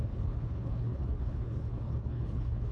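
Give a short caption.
Car cruising on a highway, heard from inside the cabin: a steady low rumble of road and driving noise with no changes or distinct events.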